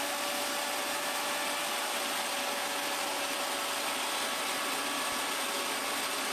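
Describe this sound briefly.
A small electric machine running steadily: one constant whine over an even rushing noise, while grain runs into a metal tray.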